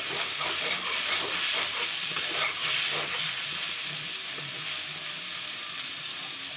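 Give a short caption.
Jackfruit pieces sizzling as they fry in a metal kadhai, with a metal spatula scraping and clinking against the pan as they are stirred, starting with a sharp clank.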